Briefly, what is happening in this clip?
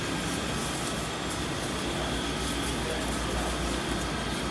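Steady low room hum and hiss, with a faint rustle of cotton print fabric being handled and folded on a table.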